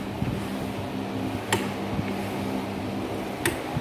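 Three sharp metal clacks, about two seconds apart, from the clamp carriage and lever of a homemade square-chisel mortiser being worked back and forth on its rails, over a steady low hum.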